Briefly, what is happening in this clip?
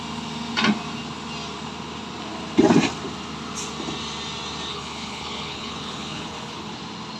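SANY SY205C tracked excavator's diesel engine running under hydraulic load as it drives off a flatbed truck's deck, its pitch rising and dipping with the work.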